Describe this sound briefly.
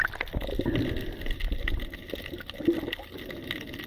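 Water gurgling and sloshing as heard underwater, in irregular bursts over a steady high hum.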